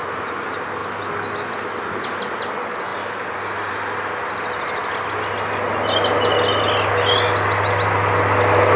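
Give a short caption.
Birds chirping and singing over a steady outdoor hiss.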